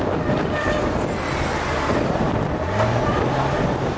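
Street traffic with a double-decker bus and a Hong Kong double-decker tram passing close, played back at double speed: a steady, dense noise with a low hum in the middle.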